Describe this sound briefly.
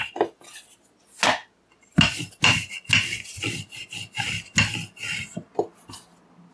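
Wooden rolling pin rolling out roti dough on a stone countertop.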